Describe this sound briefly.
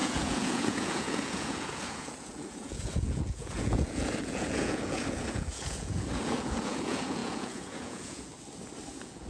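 Wind rushing over the microphone and skis sliding and scraping on packed snow during a downhill run.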